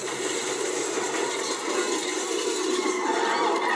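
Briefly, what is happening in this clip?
Commotion of a scuffle.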